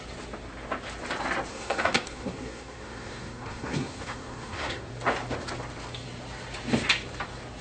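Scattered rustling of paper sheets and light taps of pens and hands on a table, irregular and brief, over a steady low hum of the room.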